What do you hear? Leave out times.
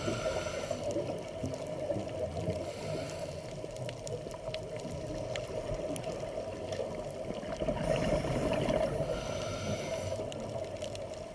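Scuba diver breathing through a regulator underwater.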